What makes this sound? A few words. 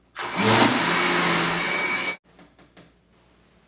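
blender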